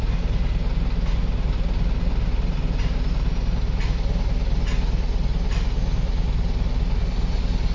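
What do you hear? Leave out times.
Isuzu 4HK1 four-cylinder turbo-diesel truck engine idling steadily, with a few faint clicks over it.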